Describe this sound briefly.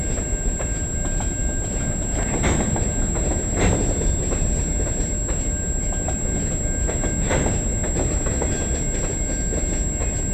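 CN freight train's covered hopper cars rolling past on jointed track.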